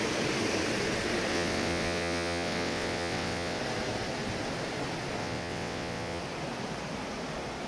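Muddy rainwater runoff rushing steadily along a shallow stone-lined channel, a continuous watery rush that fades slightly toward the end.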